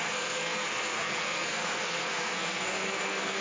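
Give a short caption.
Interior noise of a Volvo Olympian 12 m double-decker bus heard from the upper deck.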